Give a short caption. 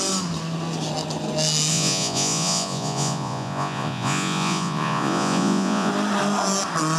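FSO Polonez Caro rally car's engine revving hard, its pitch climbing and falling again and again as it is driven through gravel corners.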